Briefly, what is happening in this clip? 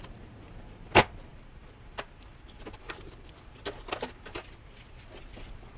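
Scattered small scrapes and clicks of a hobby knife working old stickers off a hard plastic toy, with the plastic being handled.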